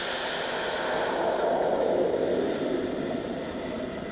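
Blended tomato puree poured into hot oil and frying green onion in a steel pot, sizzling and splashing. The hiss starts suddenly as the pour begins, swells, then eases slowly.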